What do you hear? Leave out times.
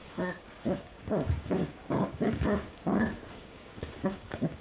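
Pembroke Welsh Corgi puppy barking at a hand in play, short high calls in quick runs with brief pauses between them.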